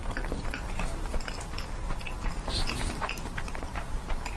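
A person chewing salmon-wrapped sushi up close to the microphone: a run of short mouth clicks and smacks, several a second.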